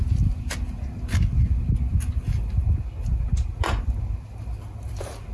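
Hands spreading a layer of soil: scattered rustles and light knocks, with one sharp click about four seconds in.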